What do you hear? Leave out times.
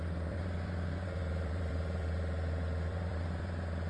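Bobcat mini excavator's diesel engine running steadily at idle, a constant low hum.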